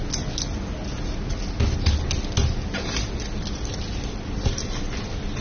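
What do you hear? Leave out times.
Hands rubbing and pressing a spice rub into a slab of raw meat on a plastic cutting board: quiet wet squishing broken by scattered sharp clicks and small smacks.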